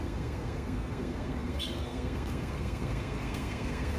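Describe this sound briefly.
City street traffic, with a steady hum of vehicles.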